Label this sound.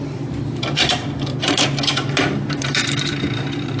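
coins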